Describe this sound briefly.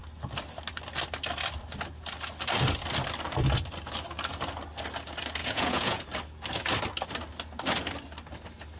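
Clear plastic parts bags crinkling and crackling as chainsaw fuel tank/handle assemblies are unwrapped by hand.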